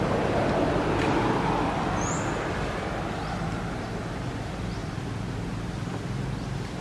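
Steady low outdoor background rumble, with one brief faint high chirp about two seconds in.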